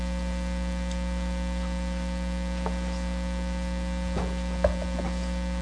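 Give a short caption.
Steady electrical mains hum on the meeting-room audio feed.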